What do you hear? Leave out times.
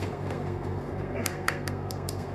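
Small plastic toy pieces clicking and tapping as they are handled and set down.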